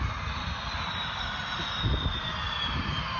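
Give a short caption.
Gen2 Formula E cars passing one after another, each electric drivetrain giving a high whine that slides down in pitch as the car goes by, with several cars overlapping.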